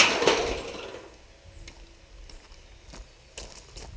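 Pieces of light iron scrap clanking as they are tossed onto a scrap pile. A loud clatter a moment in rings off for about a second, then a few light knocks come near the end.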